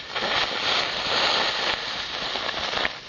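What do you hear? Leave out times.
Potassium nitrate (KNO3) mixture burning fiercely in a tin can.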